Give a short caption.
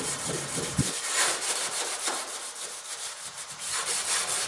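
The underside of a steel cowl hood being scuffed by hand with an abrasive, heard as continuous back-and-forth rubbing strokes with a few brief pauses. The scuffing prepares the surface so the paint will hold.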